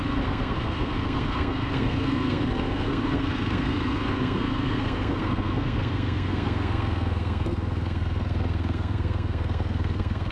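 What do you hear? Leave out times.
Fantic Caballero 500's single-cylinder engine running steadily under way on a gravel track.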